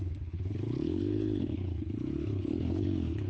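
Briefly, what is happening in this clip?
Pitbike's single-cylinder four-stroke engine running under load while ridden on an off-road trail, its revs rising and falling.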